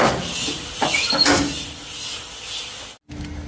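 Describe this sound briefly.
Irregular metal knocks and clanks from the steel tailgate of a small dump truck as it is swung shut and latched.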